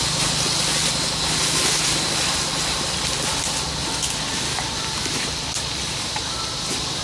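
Dry leaf litter rustling and crackling as young macaques move about on the forest floor, with a few sharp clicks, the loudest about five and a half seconds in, over a steady low hum and a faint high insect-like tone.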